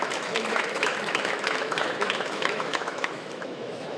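Small audience applauding, the clapping thinning out and stopping a little after three seconds in.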